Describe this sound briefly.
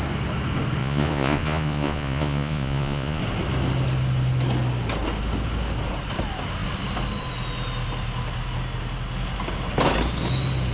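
2003 Ford F-250's 6.0-litre V8 turbo-diesel running under varying throttle while plowing snow, with a high whine that rises and falls with the engine.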